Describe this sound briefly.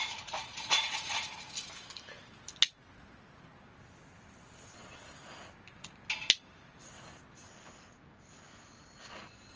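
Takei 501A kerosene pressure burner: a run of squeaky pump strokes, a few sharp clicks.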